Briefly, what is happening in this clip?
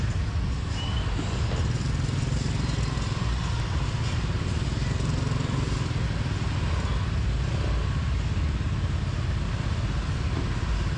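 Motorcycle running steadily on the road, a continuous heavy low rumble with road noise above it.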